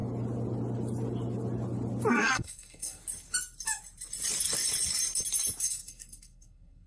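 A cat gives one short, loud meow about two seconds in. Then come rustling, a few clicks and some faint short squeaks from a dog handling a plush toy, dying away near the end.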